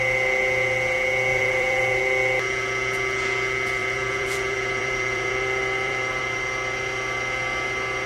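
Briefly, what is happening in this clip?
Harig EZ Surf II CNC surface grinder running, a steady hum of several motor tones. The tones change as the machine shifts operation.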